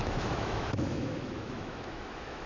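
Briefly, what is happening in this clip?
Bodies and bare feet thudding on a gym mat as an aikido partner is thrown and takes breakfalls, with a rustle of movement throughout.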